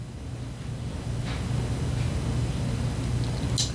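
A steady low hum with a faint haze of noise, growing slightly louder, and a brief soft hiss near the end.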